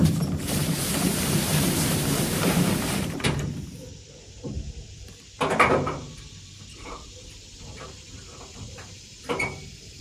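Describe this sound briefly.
Dump trailer's roll tarp being pulled over the load.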